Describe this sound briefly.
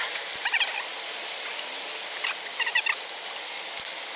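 A long metal tie rod being pushed through a stack of Nissan Leaf battery modules, giving an irregular run of sharp metallic clicks and clinks.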